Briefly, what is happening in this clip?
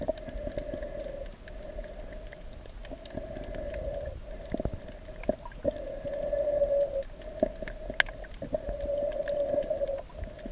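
Muffled underwater ambience heard through a camera's waterproof housing.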